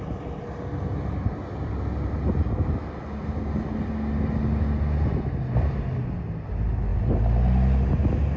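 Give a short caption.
Semi truck's Detroit diesel pulling a heavy load away under hard throttle, its engine note rising and falling through the gears.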